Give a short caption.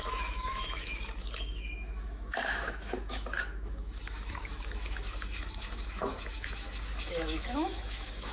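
Wire whisk mixing crepe batter in a bowl as milk is worked in: wet stirring and scraping, with several sharp clinks of the whisk against the bowl.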